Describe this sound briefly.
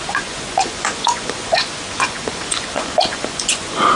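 Thick strained tomatoes (passata) poured from a carton into a pot, landing with irregular wet clicks and plops.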